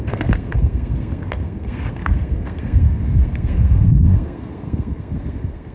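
Wind rumbling on the microphone, with a few scattered light clicks and one dull thump about four seconds in.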